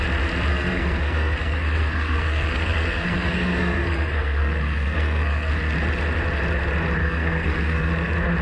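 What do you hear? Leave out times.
Vintage racing hydroplane's engine running at speed, heard from on board with the rush of wind and spray.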